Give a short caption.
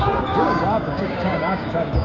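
Basketball game in a gymnasium: spectators' voices chattering throughout, with a basketball bouncing on the hardwood court.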